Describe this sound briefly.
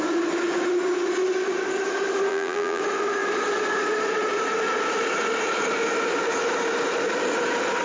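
Ezh3 metro train running through a tunnel, with the rumble of its wheels on the rails and a whine from its traction motors.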